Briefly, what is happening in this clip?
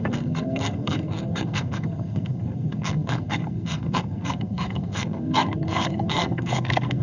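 Socket ratchet clicking in quick runs, backing out the 5.5 mm screws that hold the plastic trim under a steering column.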